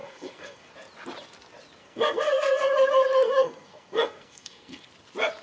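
A dog gives one long, steady whine of about a second and a half, dropping in pitch at the end, then two short barks.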